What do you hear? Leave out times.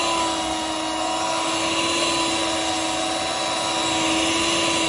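Electric mixer motor running at a steady speed with a constant whine while its beaters whip a thick pale cream. A few faint clicks.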